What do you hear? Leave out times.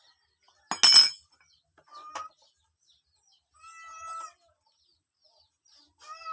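Scattered ringing metal clanks and clicks of a socket wrench and engine parts being handled on a Loncin small petrol engine while its air cleaner is taken off; four sharp clanks are the loudest sounds.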